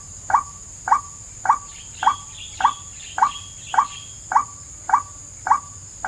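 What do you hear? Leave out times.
Looped lure recording of a white-breasted waterhen (wak-wak) call, played to draw the birds in.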